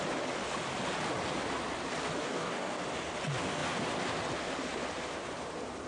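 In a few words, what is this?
sea waves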